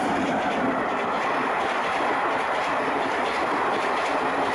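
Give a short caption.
Indian Railways express passenger train passing close at speed.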